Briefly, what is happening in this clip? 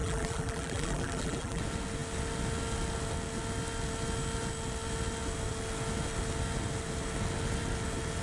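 Electric motor and propeller of a radio-controlled FPV aircraft, heard through its onboard camera: a steady whine that holds pitch at constant throttle, over heavy wind rush on the microphone.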